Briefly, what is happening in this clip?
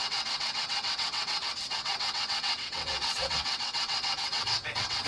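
Spirit box (ghost box) radio sweeping fast through the stations: continuous hissing static chopped into a rapid flutter.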